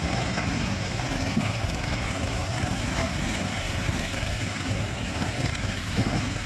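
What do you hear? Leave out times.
A JCB 3DX backhoe loader's diesel engine running steadily while the machine moves and works its front loader bucket.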